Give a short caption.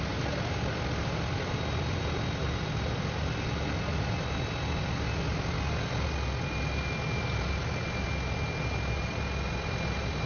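Steady cockpit noise of an Airbus A320 climbing out: a low rumble of engines and airflow, with a faint high whine held through part of it.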